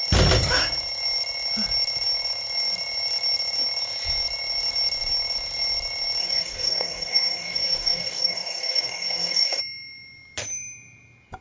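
Alarm clock ringing loudly and steadily, then cutting off suddenly about nine and a half seconds in, followed by a few sharp clicks.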